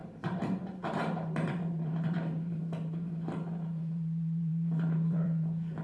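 A single steady low note held for about four and a half seconds, starting about a second in and swelling slightly before it stops just before the end. A few soft knocks and faint voice sounds come in the first second or so.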